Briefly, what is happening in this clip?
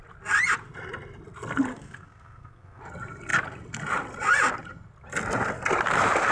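Sea water slapping and gurgling against a small outrigger boat's hull, with scrapes and knocks from a handline being hauled in over the side.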